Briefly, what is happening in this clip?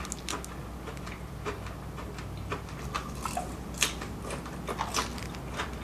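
Close-miked chewing of a crisp lettuce leaf wrapped around canned fish flakes.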